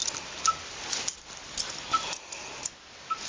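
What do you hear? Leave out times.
A puppy worrying a plush toy elephant: fabric rustling and mouthing, with many quick metallic jingles and clicks as it shakes and tugs.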